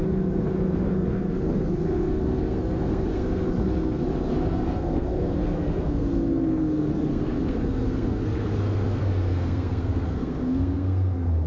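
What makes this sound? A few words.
boat motor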